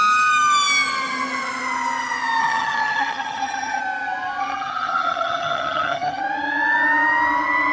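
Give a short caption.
Emergency vehicle sirens responding.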